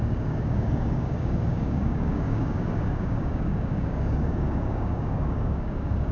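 Steady low rumble of a heavy Peterbilt tow truck's diesel engine pulling an articulated bus slowly, with road noise from the moving vehicles.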